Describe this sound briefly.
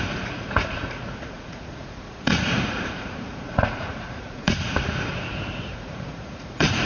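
Aerial firework shells bursting: about nine sharp bangs at irregular intervals, some in quick pairs, each trailing off in a rolling echo.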